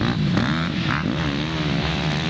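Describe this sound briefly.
Motocross dirt bike engine being ridden hard, its revs rising and falling over and over as the throttle is worked around the track.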